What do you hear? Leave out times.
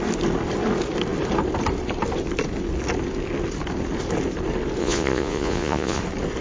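Electric RC scale crawler truck driving over dry, cracked dirt.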